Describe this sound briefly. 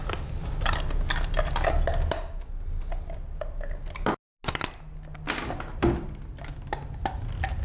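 A basset hound crunching and chewing an ice cube: a long run of sharp, irregular cracks and crunches.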